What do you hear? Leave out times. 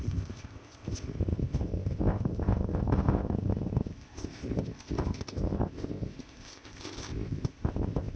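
Plastic fish bag crinkling and crackling as it is handled and untied, with water sloshing and low, uneven bursts of handling noise on the microphone.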